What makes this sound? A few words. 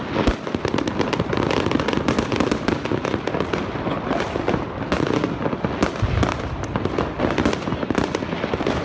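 fireworks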